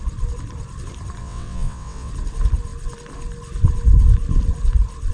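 Wind buffeting the microphone in irregular low gusts, strongest about four seconds in.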